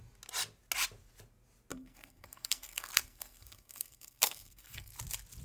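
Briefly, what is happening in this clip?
Trading-card boxes being unwrapped and opened by hand: tearing of wrapping and cardboard, with rubbing and scraping as the boxes and a foil-wrapped pack are handled, in a string of short rips and clicks.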